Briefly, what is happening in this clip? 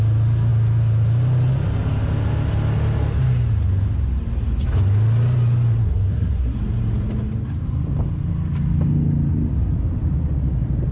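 Can-Am Commander 1000 side-by-side's V-twin engine running under way on a gravel trail, heard from the driver's seat, its pitch dipping and rising a few times, with two sharp clicks.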